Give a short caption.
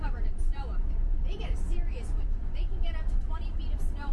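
Steady low engine and road rumble inside a moving vintage tour bus, with a voice talking over it throughout.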